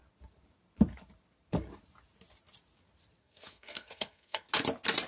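Tarot deck handled on a table: three sharp taps about a second apart, then a quick flurry of card clicks as the deck is shuffled and a card is flicked out.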